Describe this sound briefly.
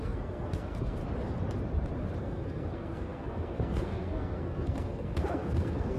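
Boxing gloves landing punches during sparring: scattered, irregular sharp smacks over a steady murmur of voices echoing in a gym hall.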